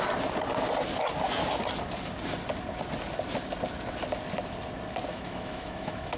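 Camcorder handling noise: scattered small clicks and a few louder knocks about a second in, over the faint steady hum of the video camera's tape motor.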